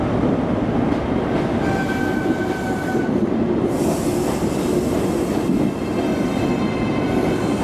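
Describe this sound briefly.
ScotRail Inter7City HST, a diesel train of Class 43 power cars and Mk3 coaches, running loud and steady at the platform.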